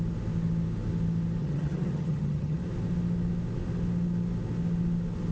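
Tractor engine running steadily under load while driving front- and rear-mounted mower conditioners through grass, a constant low hum.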